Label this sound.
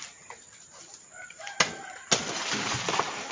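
rooster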